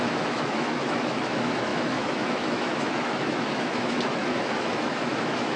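Steady rain falling on corrugated metal roofing and leafy plants, with a few single drops ticking close by.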